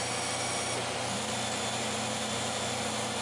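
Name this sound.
CNC router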